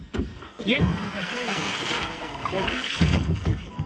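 Steady rushing hiss of water and wind around a wooden rowboat moving on the river, with faint voices underneath. Heavy low buffeting of wind on the microphone comes in the last second.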